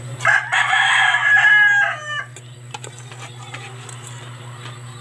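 A rooster crowing once, a single long call of about two seconds that falls away at the end, over a steady low hum.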